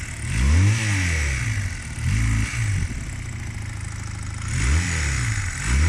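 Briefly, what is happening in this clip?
1978 Honda CM185 Twin Star's small air-cooled parallel-twin four-stroke engine idling steadily in neutral.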